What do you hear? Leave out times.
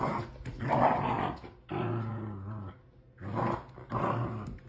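A dog growling in a string of rough bursts as it mouths and tugs at a person's slipper and foot.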